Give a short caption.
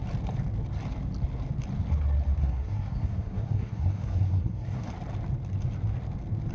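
Maruti Suzuki Swift Dzire driving on a wet road, heard from inside the cabin: a steady low engine and road rumble with tyre noise.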